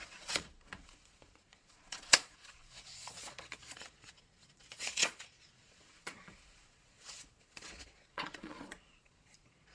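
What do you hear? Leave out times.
Paper being handled on a work surface.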